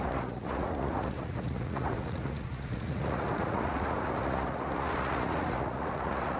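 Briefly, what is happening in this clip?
Wind buffeting the action camera's microphone with a low rumble, over the hiss of a snowboard carving through deep powder, swelling and easing with each turn.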